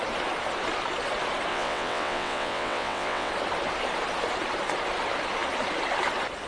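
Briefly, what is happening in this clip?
Shallow rocky stream rushing and babbling over stones.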